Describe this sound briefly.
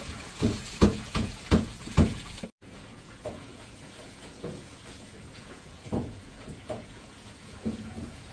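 Water running steadily with scattered knocks and clinks.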